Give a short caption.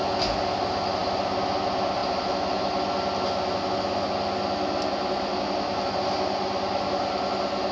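Hotpoint front-loading washing machine running.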